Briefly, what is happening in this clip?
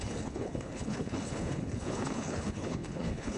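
Wind buffeting the microphone over choppy water, a steady low rumble.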